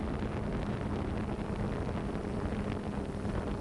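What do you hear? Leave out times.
DJI Phantom 2 quadcopter's motors and propellers humming steadily as it flies, recorded by the GoPro it carries, with wind rushing over the microphone.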